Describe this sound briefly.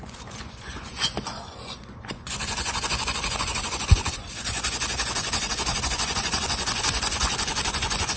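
Wire brush scrubbing the die-cast metal body of a toy truck.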